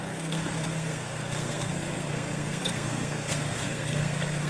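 Mushroom curry simmering in a wok with a faint sizzle and a few small ticks, over a steady low hum.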